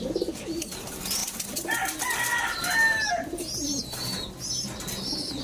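Domestic racing pigeons cooing repeatedly in their cages, low and wavering, with higher chirping calls over them, loudest around the middle.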